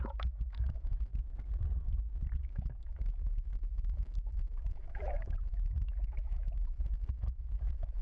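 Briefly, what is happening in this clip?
Water sloshing and gurgling around a waterproof action-camera housing as it moves in and out of the sea beside a boat, over a steady low rumble, with many sharp knocks.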